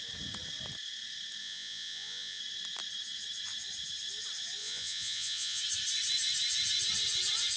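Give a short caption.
A chorus of insects buzzing steadily and high-pitched.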